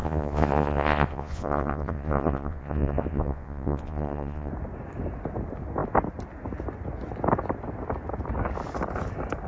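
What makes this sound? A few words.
wind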